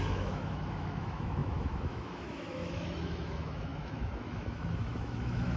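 Roadside traffic passing: motorbikes and cars going by, a steady rush of engine and tyre noise, with wind buffeting the microphone.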